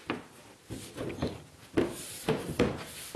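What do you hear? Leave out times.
Fiberglass trunk lid being fitted into the rear opening of a fiberglass 1934 Ford coupe body.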